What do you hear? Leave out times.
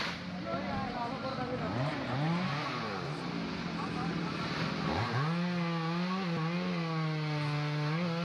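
Chainsaw cutting felled trees, its engine revving up and dropping back over and over, with stretches held at a steady high pitch.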